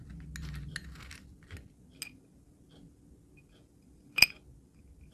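Lumps of Vatutino chalk shifting in a glass bowl: dry crackles and small clicks, with one loud sharp click a little past the halfway point.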